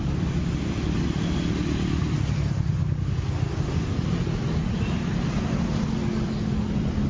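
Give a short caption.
Dense road traffic: engines of trucks, cars and motorcycles running and passing close, with engine pitches rising and falling over a steady road rumble.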